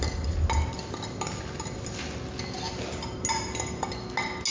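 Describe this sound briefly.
A fork scraping and tapping against a glass bowl as buttered ginger snap crumbs are tipped out into a springform pan. The clinks and scrapes are light and scattered.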